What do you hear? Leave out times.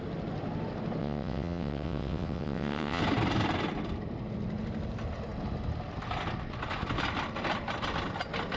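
Wild mouse roller coaster car climbing its lift hill with a steady mechanical rattle and a run of clicks as it nears the top.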